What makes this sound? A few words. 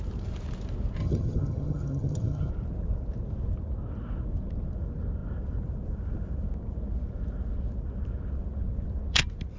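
wind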